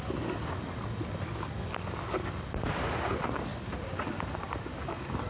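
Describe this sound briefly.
Crickets chirring steadily in a high, pulsing drone.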